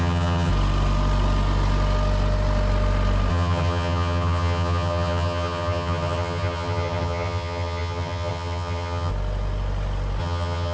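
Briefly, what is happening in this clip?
Kubota tractor's diesel engine running steadily at close range as the tractor creeps over a fabric-socked agi drain pipe to flatten it.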